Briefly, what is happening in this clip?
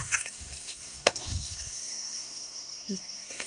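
Dry brush and twigs crackling.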